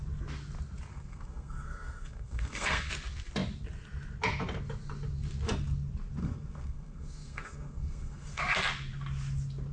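A few scattered metallic knocks and clicks as a lathe cross slide is jiggled by hand on its saddle to couple the two halves of the cross-slide screw. The loudest knock comes about two and a half seconds in and another near the end.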